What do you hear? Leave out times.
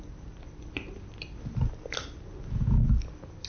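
Close-miked mouth sounds of a person biting and chewing a mouthful of soft black forest cake: wet smacks and small clicks.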